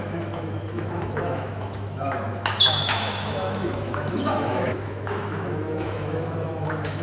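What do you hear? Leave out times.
Table tennis ball clicking off bats and the table during rallies, a run of sharp pings with short gaps.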